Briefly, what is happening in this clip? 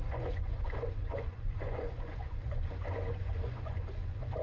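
Water rushing and slapping along the hull of a J/100 sailboat as it sails heeled over, in irregular splashes, over a steady low rumble of wind on the microphone.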